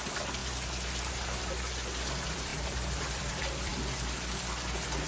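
Steady rain falling, an even hiss with no breaks.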